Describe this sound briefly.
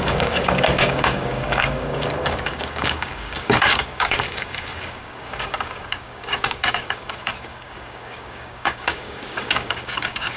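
Irregular sharp clicks and taps of plastic as gloved hands handle and press on the opened bottom chassis of a Dell Alienware 15 R3 laptop, with small parts knocking against the case.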